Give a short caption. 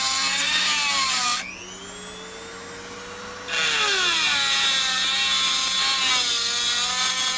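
A grinder cuts into the steel inner race of a Harley Dyna's front wheel bearing, grinding the stuck bearing apart so it can be knocked out. Its whine drops in pitch as the disc bites and climbs as it eases.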